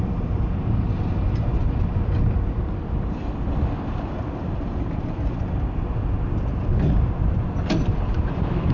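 Crown RR5225-35 electric reach truck lowering its forks and then starting to drive and turn: a steady low rumble, with a sharp click about one and a half seconds in and two louder knocks around seven and seven and a half seconds in.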